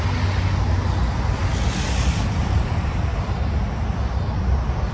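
Steady outdoor background noise: a low rumble with a faint hiss above it, with no distinct events.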